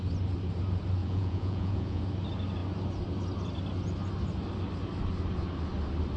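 A motor's steady low drone, running evenly at a constant pitch, with an even hiss above it.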